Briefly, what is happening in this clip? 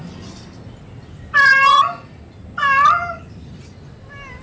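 Female domestic cat in heat calling.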